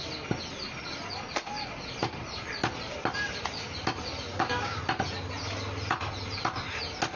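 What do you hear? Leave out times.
Butcher's cleaver chopping goat meat on a wooden block.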